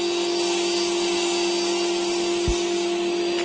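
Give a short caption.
Sliding table panel saw running steadily while a melamine-faced panel is pushed through the cut.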